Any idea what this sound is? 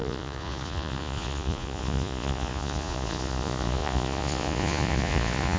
Soundscapes > Urban
Bus leaving bus stop
Bus leaving the bus stop: Bus starting, Engine rolling faster, Traffic background sounds. Recorded with Samsung galaxy A33 phone recorder. The sound is not processed: recorder on afternoon winter in Tampere, Finland.